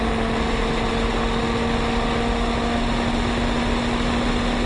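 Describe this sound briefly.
MG Lola EX257 Le Mans prototype's turbocharged four-cylinder engine heard onboard at racing speed.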